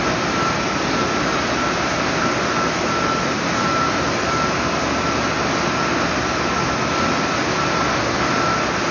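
EFI VUTEk HS100 Pro UV LED wide-format printer running: a steady machine rush and hum, with a single high tone pulsing on and off about once or twice a second.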